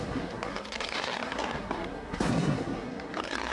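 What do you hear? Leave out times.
Aerial fireworks display.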